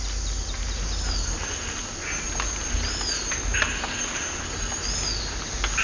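Forest ambience: a steady, high-pitched insect drone, with a short chirp that rises and falls repeating about every two seconds and a few faint ticks.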